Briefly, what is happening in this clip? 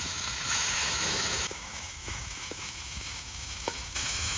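Diced chicken breast sizzling as it fries in a wok over a wood fire, with the wooden spatula's occasional light taps and scrapes against the pan as it is stirred.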